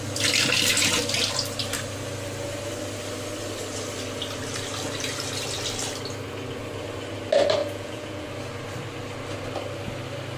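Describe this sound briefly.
Water being poured into a steel kadai of fried spice paste and oil, splashing into the pan over a steady low hum.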